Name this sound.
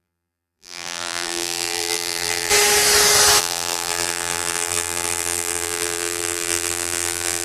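electric motor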